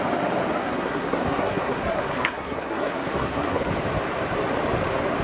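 Steady whooshing background noise, like a fan or air conditioner running in the room, with one short click about two seconds in.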